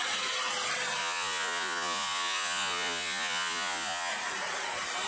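Small electric drill running, its thin bit boring out a hole in a printed circuit board. The noise is steady throughout.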